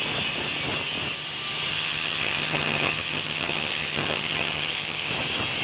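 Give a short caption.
Handheld angle grinder grinding metal.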